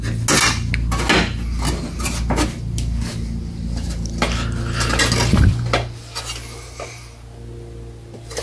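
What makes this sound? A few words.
plastic trim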